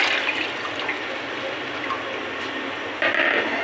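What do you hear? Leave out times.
Thin yogurt and gram-flour batter pouring from a bowl into a pot of fried masala, splashing as it lands.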